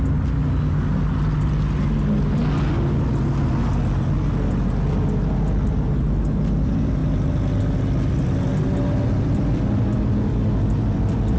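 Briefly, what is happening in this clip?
Loud car engines running steadily.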